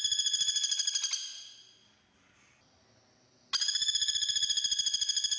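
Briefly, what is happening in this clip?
Common flameback woodpecker calling.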